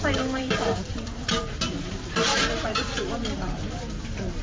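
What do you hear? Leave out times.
Metal utensils clattering and scraping against a pan or wok in irregular strokes, with faint voices in the background.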